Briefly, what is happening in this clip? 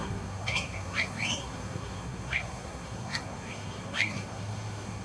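Wild birds calling in a tree.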